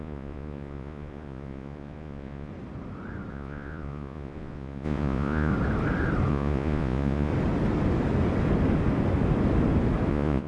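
Hurricane wind and rushing storm-surge floodwater, a steady rush of noise. About four and a half seconds in it jumps to a louder, deeper blast of wind for about five seconds, then drops back. A short wavering whistle rises and falls twice in the first half.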